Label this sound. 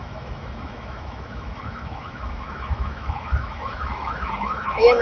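siren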